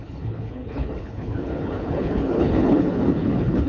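Running noise inside a JR West 223 series 2000-subseries trailer car (SaHa 223-2175): a steady rumble of wheels on rails, swelling louder about two seconds in and easing back near the end.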